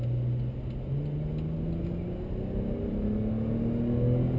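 Chrysler 200 sedan's engine, heard from inside the cabin, pulling hard under heavy throttle, its pitch climbing slowly and steadily as the car gathers speed.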